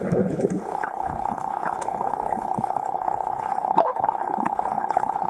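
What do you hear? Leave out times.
Underwater camera audio: irregular muffled water sounds.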